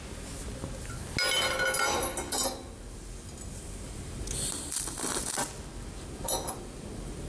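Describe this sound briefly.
TIG welding arc on a steel-to-brass tube joint as filler rod is fed in, crackling and spitting in irregular bursts over a steady hiss. It sounds quite unlike TIG welding on plain steel, a sign of the brass boiling and fuming under the arc.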